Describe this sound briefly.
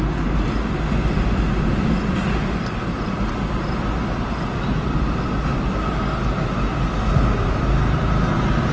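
A freight train of multilevel autorack cars rolling over a railway bridge: a steady rumble of steel wheels on rail with a few sharp clanks.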